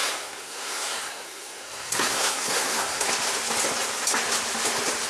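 A steady low buzz comes in about one and a half seconds in, with irregular footsteps and small knocks on concrete over it.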